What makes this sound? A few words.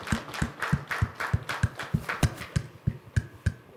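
applause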